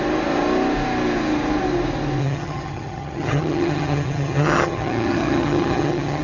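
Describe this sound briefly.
Chrysler 300C's HEMI V8 revved in park through its dual exhaust.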